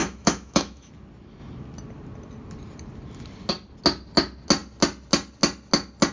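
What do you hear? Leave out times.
Hammer blows on a mason's chisel held against a paving stone, cutting the stone to size.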